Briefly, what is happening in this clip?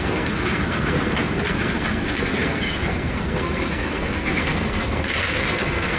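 Diesel locomotive passing under heavy throttle.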